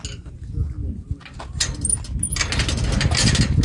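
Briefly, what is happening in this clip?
Handling noise from a phone on a selfie stick carried while walking.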